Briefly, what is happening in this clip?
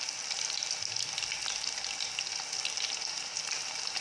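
Breadcrumb-coated pieces deep-frying in hot oil in a pot: a steady crackling sizzle dotted with small pops.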